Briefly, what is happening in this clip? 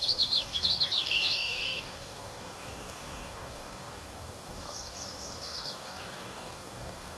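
Tree swallow twittering.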